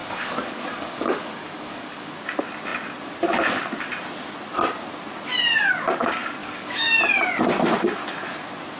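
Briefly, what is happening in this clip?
A kitten mewing over and over, short high calls that fall in pitch, with scattered knocks and scrapes from the kitten moving about in a cardboard box.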